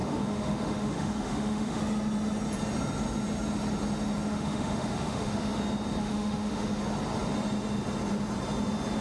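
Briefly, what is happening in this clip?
Boeing 717-200's Rolls-Royce BR715 turbofan engines roaring at takeoff thrust: a loud, steady roar with a low droning tone and fainter high whines.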